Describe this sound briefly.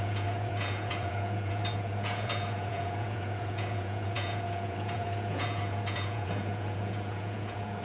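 Milking machine in a double-10 milking parlour running: a steady low hum with a steady whine above it, and frequent short, sharp clicks.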